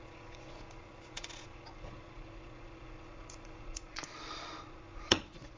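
Light clicks and taps of a plastic G.I. Joe action figure and a small screwdriver being handled, with one sharp click about four and a half seconds in, over a steady low hum.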